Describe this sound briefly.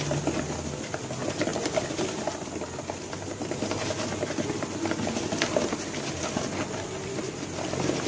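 Syrian hamsters scurrying across a hard floor: their paws patter and scrabble with many small sharp clicks, scattering wood-shaving bedding.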